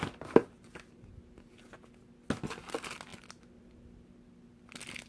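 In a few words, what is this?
paper and plastic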